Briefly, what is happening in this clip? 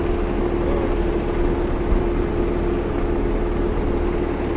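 A car engine idling steadily, with a constant hum over a low rumble.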